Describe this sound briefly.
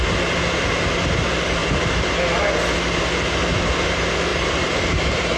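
Car air conditioning blowing steadily inside the cabin, with a constant low hum underneath.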